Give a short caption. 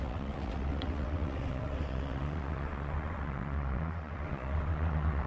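Street traffic: passing cars and the tyre noise of the road.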